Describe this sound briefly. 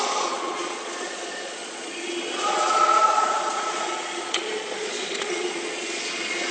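Distant voices echoing through a large church interior, some as long held tones, over a low reverberant murmur.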